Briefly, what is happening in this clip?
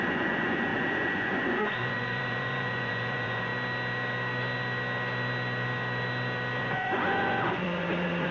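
Prusa i3 3D printer at work: a steady whir with a thin high tone from its cooling fans.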